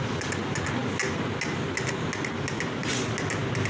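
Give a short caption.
Runs of sharp clicks and taps from an Indian ring-necked parakeet's beak and claws as it pecks at a hand and steps about on a tiled floor, in quick clusters with pauses between. A steady low hum runs underneath.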